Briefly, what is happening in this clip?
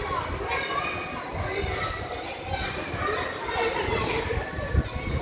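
Several children's voices calling and shouting as they play.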